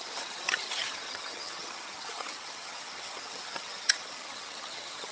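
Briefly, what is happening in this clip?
Steady high-pitched insect chirring with a fine pulsing texture. A few sharp clicks and brief rustles stand out over it.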